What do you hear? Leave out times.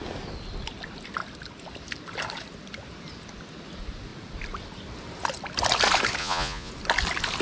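Water splashing and sloshing.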